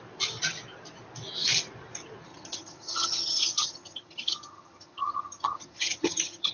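Handling noise: irregular crinkling and rustling in short bursts with a few clicks, the longest stretch a little past the middle.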